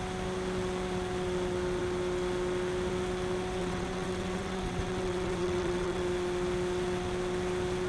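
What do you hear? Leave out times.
Radio-controlled model airplane's motor and propeller, heard up close from a camera mounted on the model: several short throttle blips rising and falling in pitch.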